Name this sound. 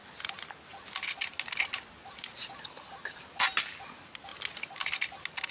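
air rifle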